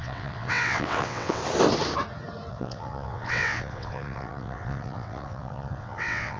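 A bird calling three times, one short call every two to three seconds, each falling in pitch. Right after the first call there is a louder burst of noise lasting about a second.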